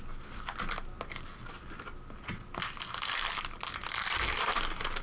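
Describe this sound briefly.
A trading card pack's wrapper being torn open and crinkled by hand.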